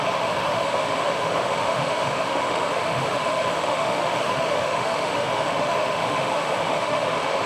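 Gas stove burner flame burning with a steady, even rushing hiss.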